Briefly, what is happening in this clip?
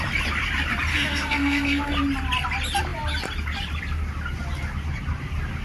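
A large flock of broiler chickens in a poultry house, a dense continuous chorus of chirps and squawks over a steady low hum.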